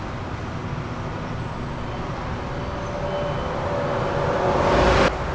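Steady background rumble and hiss, with no sound from the honey pour itself. It swells louder about four and a half seconds in, then drops off abruptly.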